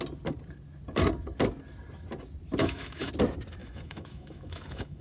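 A few sharp clicks and knocks from the car's centre console lid being unlatched and lifted, the loudest about a second in, with smaller knocks around three seconds in.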